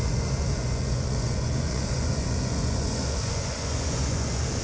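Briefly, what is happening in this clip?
Claas Dominator combine harvester running: a steady heavy engine drone with the whirr of its threshing machinery.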